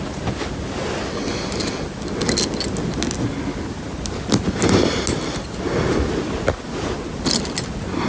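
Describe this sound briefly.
Small Lego bricks and plates clicking as they are handled, pressed together and set down on a wooden table: irregular sharp clicks with faint rustling between them.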